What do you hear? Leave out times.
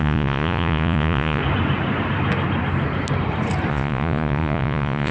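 Boat's engine running with a steady low hum under a constant noisy rush.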